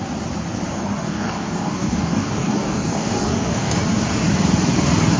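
A low engine rumble from a motor vehicle, growing steadily louder.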